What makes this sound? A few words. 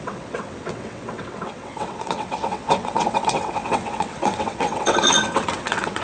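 knife chopping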